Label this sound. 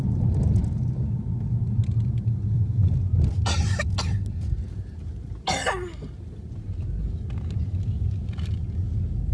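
car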